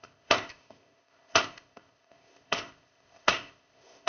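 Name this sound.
hammer on anvil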